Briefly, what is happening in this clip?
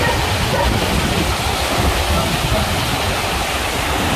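Muddy floodwater rushing fast down a swollen stream channel, a steady noise of churning water, with wind buffeting the microphone.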